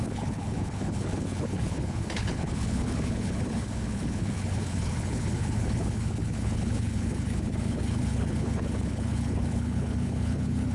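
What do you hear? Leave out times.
Touring motorcycle engine running under way, with wind and road noise.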